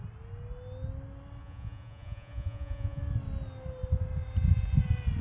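Electric motor and propeller of a radio-controlled model airplane whining in flight, the pitch bending slowly up and down, then dipping and rising sharply near the end. Wind rumbles on the microphone, loudest about four and a half seconds in.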